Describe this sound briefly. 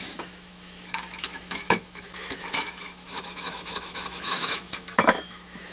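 Hand chisel shaving a split bamboo rod strip held in a wooden jig: repeated scraping strokes with sharp clicks between them. It is the roughing-down stage, taking the strip close to size before final planing.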